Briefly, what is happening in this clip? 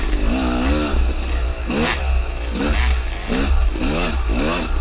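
Dirt bike engine under way, its revs rising and falling again and again as the throttle is worked through the turns. A constant low rumble lies underneath, with scattered knocks and rattles from the bike bouncing over the trail.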